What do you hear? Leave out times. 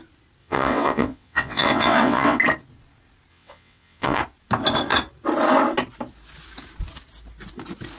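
Drinking glasses being set down on a cabinet shelf: a long string of separate clinks and knocks of glass against the shelf and against other glasses, with short silences between.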